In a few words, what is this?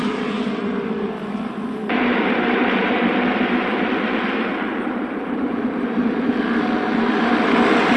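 motorcycle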